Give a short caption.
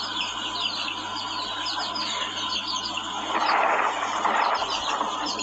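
Small birds chirping busily, many quick high chirps that fall in pitch, overlapping one another.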